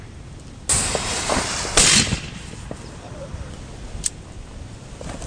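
A burning fuse hisses for about a second, then the homemade black-powder cannon fires with one very loud bang that dies away over about a second. About two seconds later comes a single short, sharp crack.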